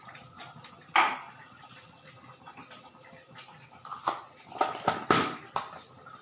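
Potato curry bubbling softly as it simmers in a steel kadai, with sharp metal clinks and scrapes of a steel spatula against the pan: once about a second in, then several close together around four and a half to five and a half seconds in.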